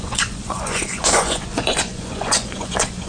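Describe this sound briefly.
Close-miked eating: a person chewing and biting mouthfuls of rice and curry, with many sharp mouth clicks, lip smacks and crunches.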